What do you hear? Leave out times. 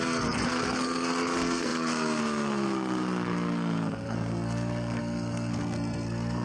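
2004 Suzuki SV650's 645 cc V-twin through a Delkevic aftermarket exhaust, ridden hard on track: the revs fall in steps as the bike brakes and shifts down.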